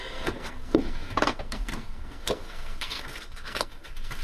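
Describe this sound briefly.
Handling noises from work on the installation: irregular knocks, clicks and rubbing or scraping.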